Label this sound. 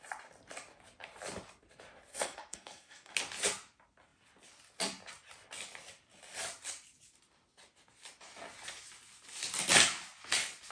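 paper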